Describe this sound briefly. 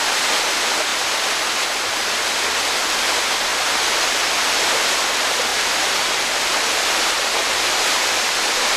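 Waterfall: a loud, steady hiss of water falling down a rock face and splashing onto the rocks below.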